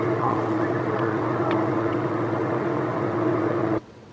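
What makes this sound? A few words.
electrical hum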